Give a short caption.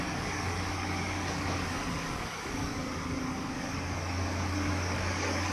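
Tata Hitachi crawler excavator's diesel engine running steadily at idle, a low even hum with a rattling, noisy edge.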